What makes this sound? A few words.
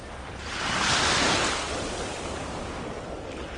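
ocean waves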